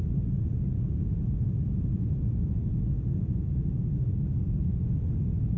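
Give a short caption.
Inside the cabin of a Boeing 747 during takeoff and climb-out: the four jet engines at takeoff power make a loud, steady low rumble that does not change.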